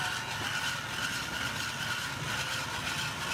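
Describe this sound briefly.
An engine running steadily, with general street noise.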